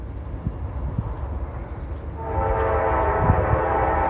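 Air horn of an approaching Norfolk Southern freight locomotive, sounding one long steady chord of several notes that starts a little past halfway through, over a low rumble.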